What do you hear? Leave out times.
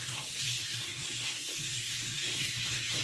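Sliced ivy gourd (kundri) frying in oil in a steel kadai: a steady sizzle, with a metal spatula scraping and stirring through the pan.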